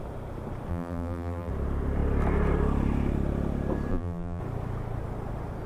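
Motorcycle engine running at idle, a steady low hum that swells between about two and four seconds in and then settles back.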